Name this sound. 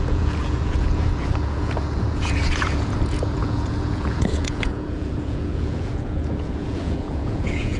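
motor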